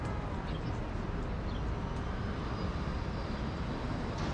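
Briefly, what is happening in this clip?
Steady city street traffic: a low rumble of passing cars and buses.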